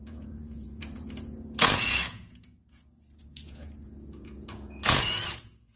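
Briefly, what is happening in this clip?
Milwaukee M18 cordless impact wrench hammering the wheel's lug bolts loose.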